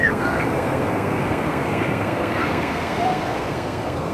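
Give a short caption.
Sea surf breaking and washing up a sandy beach, a steady rushing noise.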